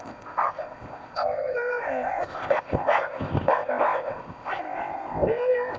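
Dog barking and yelping in a run of high, whining calls that swoop up and down in pitch, starting about half a second in.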